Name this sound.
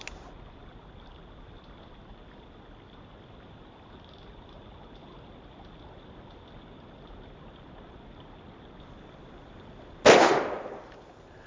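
revolver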